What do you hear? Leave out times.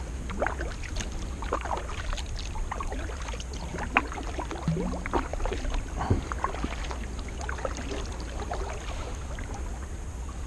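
Kayak paddle strokes.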